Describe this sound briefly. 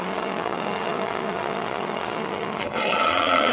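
Bench grinder grinding a hammerhead in two bouts.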